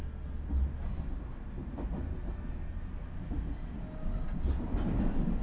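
Running sound of a JR Central 373 series electric train heard from inside the KuMoHa 373 motor car: a steady low rumble of wheels on rail with a few clicks from rail joints, growing somewhat louder in the second half.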